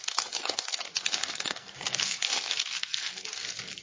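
Thin plastic wrapping crinkling as it is handled, a dense run of small crackles.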